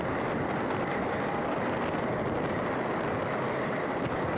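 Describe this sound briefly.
Ganga Gomti Express passing on the adjacent track. Its locomotive horn sounds a long multi-tone blast that grows louder as it approaches.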